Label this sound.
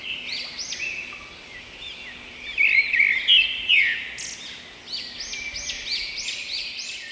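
bird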